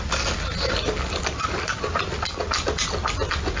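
Close-up crunching and chewing of a deep-fried brown sugar glutinous rice cake (hongtang ciba): irregular crisp crackles of the fried crust as it is bitten and chewed.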